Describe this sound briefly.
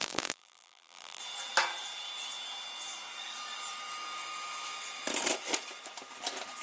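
Stick welding with a mini welding machine: the electrode arc crackling and hissing as the rod burns.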